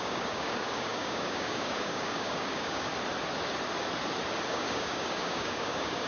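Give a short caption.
A steady, even rushing noise, like running water, with no breaks or separate sounds in it.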